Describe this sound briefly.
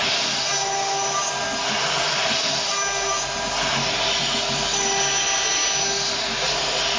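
CNC router's 2.2 kW air-cooled high-frequency spindle at about 24,000 rpm, driving a 6 mm two-flute roughing end mill in an adaptive cut through 5083 aluminium: a steady loud whine and hiss.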